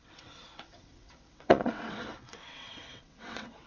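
Close-up eating sounds: light clicks, then a sharp crunch about one and a half seconds in followed by a stretch of chewing, and a shorter burst of it near the end.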